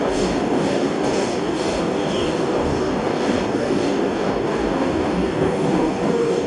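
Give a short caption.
A New York City Subway 7 train running past an underground station platform, with a steady rumble of wheels on rail.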